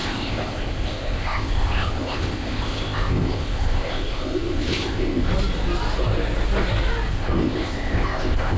dresden, prager str, russian women in an american fast food restaurant
a group of russian women meeting and talking after shopping in an american fast food restaurant
soundmap d: social ambiences/ listen to the people - in & outdoor nearfield recordings
17 June, 12:17